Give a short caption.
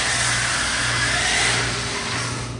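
WLtoys 10428-B2 1:10 four-wheel-drive RC rock crawler driving on a polished tile floor: its electric motor and gearbox whine, rising and falling in pitch with the throttle.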